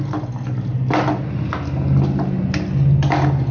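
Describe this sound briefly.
A spoon stirring thick chickpea and potato curry in a steel pot: soft scraping and small clicks.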